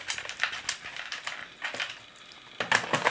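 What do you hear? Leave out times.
A dog working a plastic treat puzzle.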